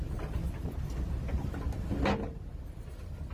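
Steady low rumble of wind on the microphone and the trawler's engine on deck in rough seas. About two seconds in, a single sharper knock stands out, such as wooden fish crates being handled.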